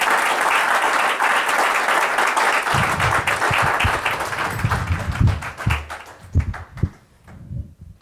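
Audience applauding, which thins out and dies away about six to seven seconds in. Dull low thumps sound under the clapping in its second half.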